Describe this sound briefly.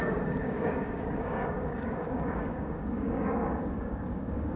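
Twin-engine jet airliner climbing out overhead after takeoff: a steady jet roar with a high fan whine that falls slowly in pitch as it passes.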